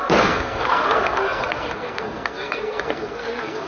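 A round aerial firework shell bursting with one loud boom about a third of a second in, its report trailing off in an echo, over the chatter of a crowd of spectators.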